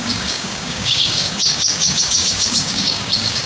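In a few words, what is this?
bird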